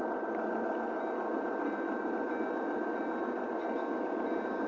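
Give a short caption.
Model train running on the layout: a steady whir of the motor and wheels on the track.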